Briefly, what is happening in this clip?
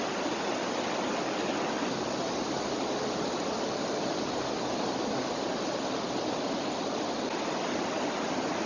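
Rocky mountain stream rushing over boulders and small rapids.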